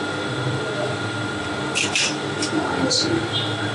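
Scissors snipping into fabric: two quick snips about two seconds in, the second the loudest, then one more about a second later, cutting a notch into the edge of the pocket piece.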